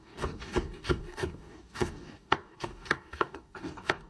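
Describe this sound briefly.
Kitchen knife cutting vegetables on a wooden cutting board. First come a few single slices through carrot.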